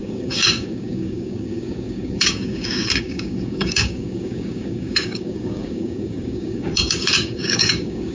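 Sharp clicks and light clinks of kitchenware being handled: a loud one about half a second in, scattered ones after, and a quick cluster near the end, over a steady low hum.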